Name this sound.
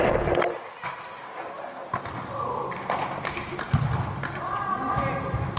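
voices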